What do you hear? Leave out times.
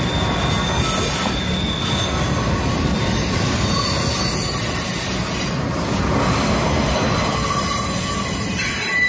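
CSX freight train's boxcars rolling past with a steady heavy rumble of wheels on rail, and high-pitched wheel squeal coming and going.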